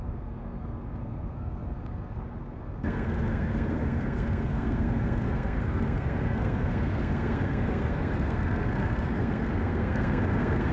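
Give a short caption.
Steady road and engine noise heard inside a minivan cruising on a highway, mostly a low rumble.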